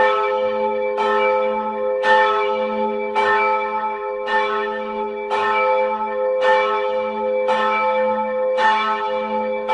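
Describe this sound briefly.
Large bronze church bell ringing.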